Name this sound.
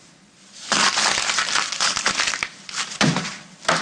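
paper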